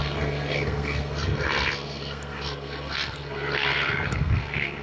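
A small propeller airplane's engine drones steadily as it climbs away after takeoff, growing fainter after about two seconds. Short rushes of hiss come now and then over it.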